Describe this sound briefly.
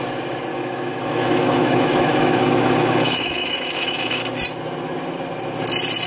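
Small benchtop bandsaw running steadily while its blade cuts thin lite plywood wing ribs.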